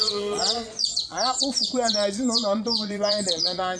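A small bird chirping over and over, short high falling chirps about three a second, under a man's voice.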